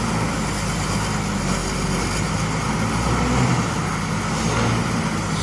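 Komatsu WA320 wheel loader's diesel engine running steadily: a low drone whose pitch shifts slightly about three seconds in.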